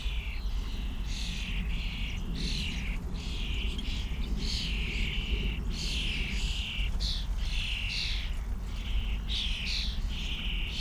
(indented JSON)
{
  "title": "Tempelhofer Feld, Berlin - young starlings (Sturnus vulgaris)",
  "date": "2019-06-29 14:45:00",
  "description": "a bunch of young starlings (Sturnus vulgaris) tweeting and chatting in a bush, occasionaly fed by their parents\n(Sony PCM D50, Primo EM172)",
  "latitude": "52.48",
  "longitude": "13.40",
  "altitude": "49",
  "timezone": "Europe/Berlin"
}